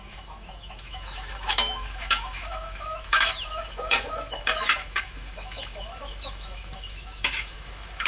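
A metal spatula clinks and scrapes against a steel wok about eight times, as a lump of patongko dough is turned in a little hot oil. Chickens cluck faintly in the background.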